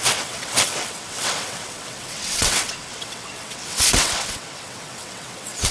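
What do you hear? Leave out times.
Hatchet chopping the branches off a felled young pine.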